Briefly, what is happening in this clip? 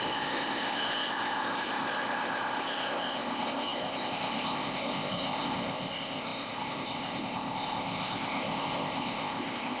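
Freightliner Class 66 diesel locomotive hauling a container freight train past at speed.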